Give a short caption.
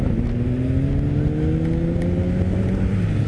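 Motorcycle engines accelerating away from a stop, the pitch rising through the gears.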